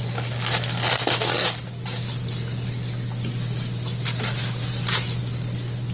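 Eating sounds: chewing, and fingers picking fries out of a foam takeout container, with small scattered crackles and a louder cluster of rustling about a second in. A steady low hum runs underneath.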